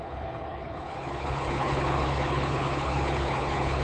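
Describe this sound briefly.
A train standing at the platform with its machinery running.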